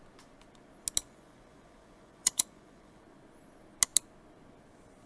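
Three single keystrokes on a gasket-mounted custom mechanical keyboard with an aluminium plate and lubed, filmed L&F Lavender switches. Each is a quick pair of sharp clicks, and they come about a second and a half apart.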